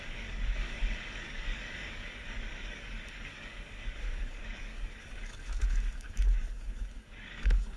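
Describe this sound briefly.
Scott Gambler downhill mountain bike riding fast downhill, heard from a helmet-mounted camera: a steady rush of tyre and wind noise with knocks as the bike goes over bumps.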